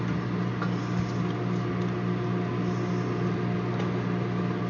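Steady low electrical hum with a faint wet bubbling texture, and a few soft clicks and squishes as tongs lift beef rouladen out of a slow cooker.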